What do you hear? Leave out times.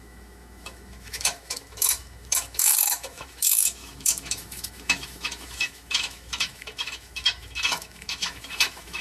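Ratcheting wrench clicking in quick runs as it turns an M8x1.25 thread chaser in and out of a stud hole on an exhaust oxygen-sensor flange, cleaning the rusted threads.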